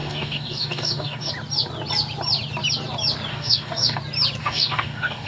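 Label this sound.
duckling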